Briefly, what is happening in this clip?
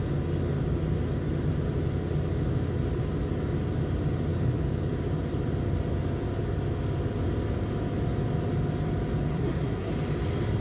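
Commuter train running at speed, heard from inside the passenger car.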